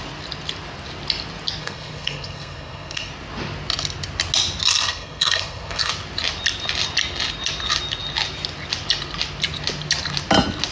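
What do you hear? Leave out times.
Close-up chewing of raw carrot: crisp crunches and wet mouth clicks in scattered clusters.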